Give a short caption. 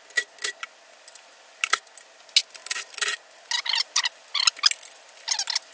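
Light metallic clinks and clacks of engine parts and tools being handled.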